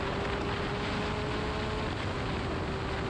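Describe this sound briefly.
Wind blasting over the action camera's microphone, over the running inline-three engine of a Triumph Daytona 675R with a Yoshimura Alpha full exhaust. The engine note climbs slowly as the bike pulls, and steps down in pitch at a few gear changes.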